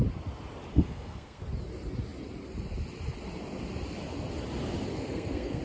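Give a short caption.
Wind buffeting the microphone in uneven low gusts.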